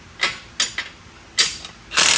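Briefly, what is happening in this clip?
A few light metal clinks.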